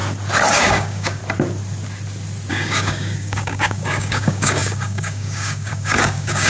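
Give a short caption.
Handling noise.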